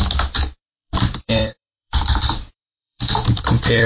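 Typing on a computer keyboard, the keys clicking in several short bursts with silent gaps between them.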